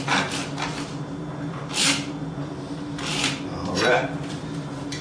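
A few short scratches of a pencil drawing a mark on a laminate plank, over a steady low hum.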